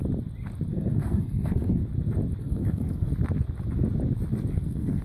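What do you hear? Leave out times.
Wind buffeting the microphone, a low rumbling noise that rises and falls in gusts, with footsteps on a dirt track.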